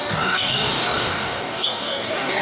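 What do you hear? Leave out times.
Basketball game in a gym: the ball dribbling and bouncing on the hardwood floor, with sneakers squeaking and players and spectators calling out, all echoing in the large hall.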